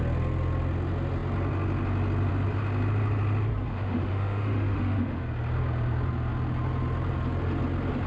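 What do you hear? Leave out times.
Farm tractor's diesel engine running steadily under way, heard from the driver's seat.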